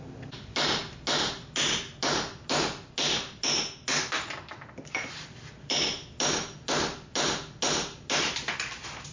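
A hammer strikes a chisel against old ceramic backsplash tile to chip it off the wall. There are sharp, ringing blows about two half a second in two runs, with a short pause near the middle.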